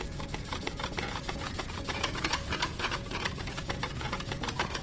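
Rapid metallic clicking and rattling as a painted metal plate is rubbed back and forth with a fuel-soaked cloth, the plate knocking against the expanded-metal grate it lies on, many clicks a second.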